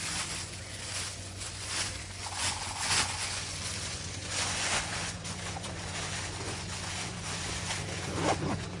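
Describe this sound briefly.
Irregular rustling and scraping noises that come and go, over a steady low hum.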